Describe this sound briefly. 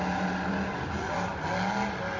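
Several demolition derby cars' engines revving hard and unevenly, rising and falling together as the cars drive at and ram each other.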